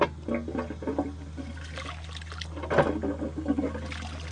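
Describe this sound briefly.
A 1920s Royal Doulton 'Renim' cast iron bell-siphon cistern flushed by its pull chain: a few clanks of the chain and lever.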